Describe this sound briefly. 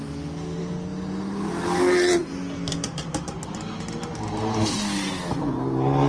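Car engines revved hard as cars accelerate away in turn, the pitch climbing and dropping back several times as they rev and shift.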